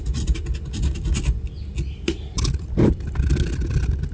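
Stanley knife blade slicing through thin wood veneer: a run of small scratchy ticks and crackles, with a couple of louder clicks about two and three seconds in.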